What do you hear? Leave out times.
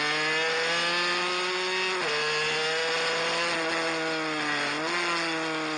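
Mini bike engine running hard, its pitch climbing and falling again and again as the throttle is opened and rolled off, with a few abrupt drops and jumps in pitch.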